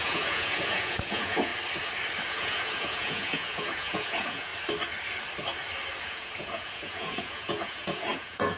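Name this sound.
frying pan sizzle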